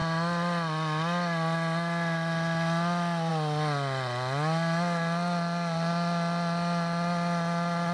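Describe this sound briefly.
Two-stroke chainsaw running at high revs while cutting into a tree trunk near its base.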